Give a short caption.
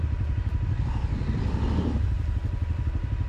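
Dual-sport motorcycle engine running steadily while riding, a continuous low drone with a few louder swells along the way.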